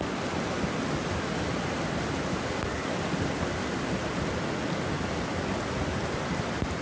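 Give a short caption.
Steady rush of heavy rain and floodwater pouring down a street, with a few sharp taps now and then.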